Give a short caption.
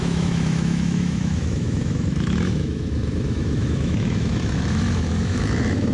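Kawasaki KFX 700 V-Force quad's V-twin engine heard from on board while riding, its revs and pitch rising and falling as it moves through mud.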